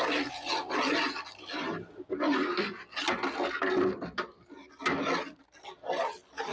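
Large metal ladle scraping and stirring in a big metal cooking pot, in rasping strokes about a second apart, with two sharp knocks of metal on metal.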